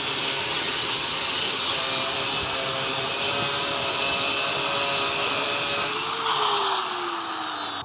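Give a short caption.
Abrasive chop saw's cut-off wheel spinning up with a rising whine and running steadily as it cuts through a twist drill held in a metal vise, cutting off the worn, undersized end of the bit.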